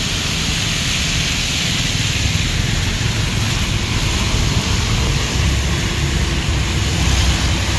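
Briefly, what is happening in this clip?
Motorbikes and cars passing along a wet, flooded street, their small engines running and tyres hissing through the water.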